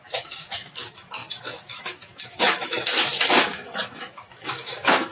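A trading-card pack being opened by hand: the wrapper crinkling and tearing in short, irregular bursts, loudest around the middle and again near the end, as the cards are worked out.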